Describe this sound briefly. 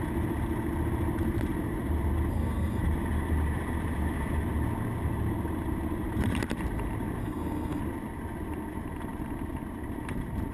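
Engine and road noise inside the cab of an old pickup truck on the move: a steady low rumble.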